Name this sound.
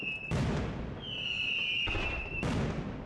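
fireworks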